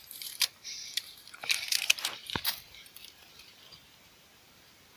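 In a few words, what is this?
dry leaves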